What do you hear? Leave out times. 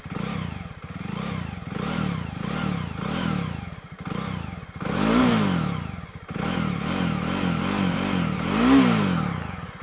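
Jawa Jawa's 293 cc liquid-cooled single-cylinder engine starting up and being blipped through its exhaust.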